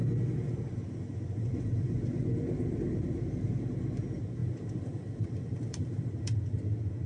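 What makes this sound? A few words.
truck engine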